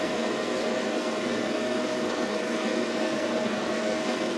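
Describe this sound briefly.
Film projector running: a steady mechanical whir with a constant hum.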